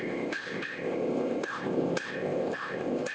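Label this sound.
hammer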